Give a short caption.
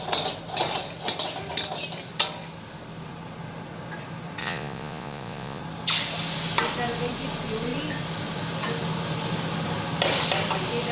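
A steel ladle stirs and scrapes around a wok of frying spices over a high gas flame, clicking quickly against the metal.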